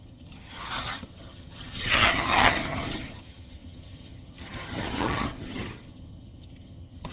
This is the lil' Wifey lathe & plastering the walls, or mixing creams, or ice skating...😁